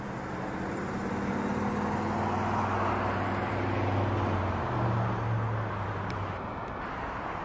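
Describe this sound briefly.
Road traffic: cars passing one after another, a steady rush of tyre and engine noise.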